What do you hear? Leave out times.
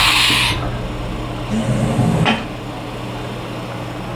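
Haas VF-2 CNC vertical machining center running.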